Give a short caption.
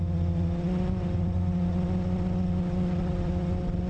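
Blade 350QX quadcopter's four brushless motors and propellers whining steadily in flight, heard through the camera on the drone itself.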